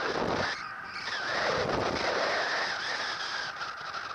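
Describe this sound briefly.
Paragliding variometer beeping in quick short tones.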